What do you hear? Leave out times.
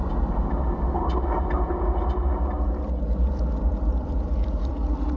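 A steady deep rumbling drone, with a faint wash of tones above it and scattered faint clicks.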